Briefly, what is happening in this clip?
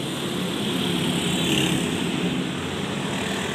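Road traffic going by close at hand.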